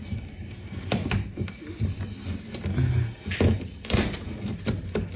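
Socket wrench working the wiper spindle nut loose on a VW Karmann Ghia scuttle: scattered metallic clicks and light knocks at irregular intervals as the wrench is worked back and forth.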